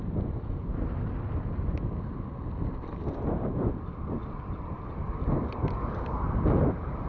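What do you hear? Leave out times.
Wind rushing over an action camera's microphone on a moving mountain bike.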